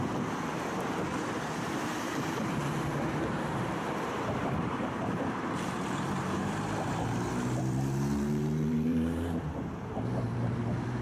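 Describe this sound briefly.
Busy road traffic passing close by: a steady rush of tyre and engine noise.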